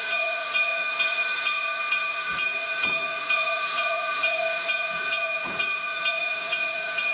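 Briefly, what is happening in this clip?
Cumbres & Toltec K36 No. 484, a narrow-gauge steam locomotive, pulling its train away.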